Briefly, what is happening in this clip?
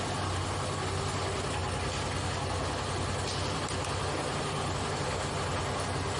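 Motorcycle engine idling steadily.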